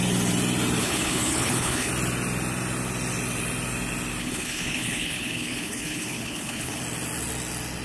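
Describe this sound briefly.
Truck engine pulling up a hill, steady and growing louder as it comes past.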